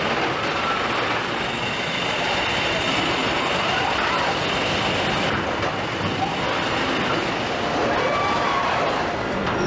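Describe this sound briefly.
Factory assembly-line machinery noise from cab body welding robots: a steady mechanical din.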